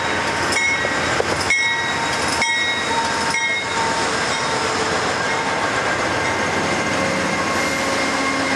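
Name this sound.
locomotive bell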